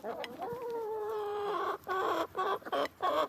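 Chickens calling: one drawn-out note that falls slightly over about two seconds, then a quick run of short clucks, about four a second.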